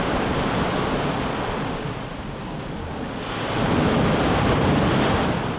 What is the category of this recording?
Soundscapes > Nature